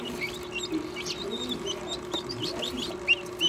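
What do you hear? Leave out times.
Newly hatched lavender guinea keets peeping continually, many short high calls overlapping, over a steady hum.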